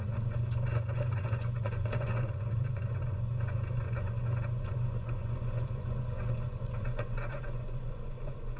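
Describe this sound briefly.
ATV engine running steadily as the machine drives over rough dirt, heard close from the front-mounted magnetic sweeper.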